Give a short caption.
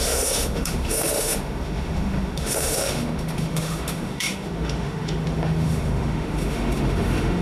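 Eating sounds from spicy instant noodles and crispy fried chicken: steady chewing, broken by sharp crunchy bites several times.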